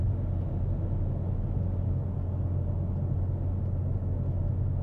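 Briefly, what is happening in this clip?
Steady low road and wind rumble of a BMW X5 M SUV towing a travel trailer at highway speed.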